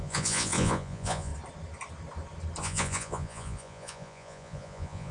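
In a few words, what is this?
ink pad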